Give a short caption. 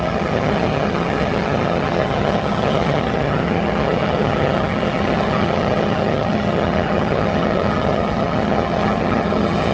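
Riverine patrol boat's engines running steadily at speed, a constant droning hum over the rush of water from its wake.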